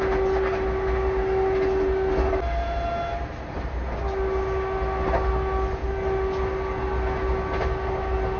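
Train horn blowing: a blast of about three seconds, a brief higher note, then a longer blast of about four and a half seconds and a short toot near the end. Underneath is the steady low rumble of the Vande Bharat Express as it runs out of the station.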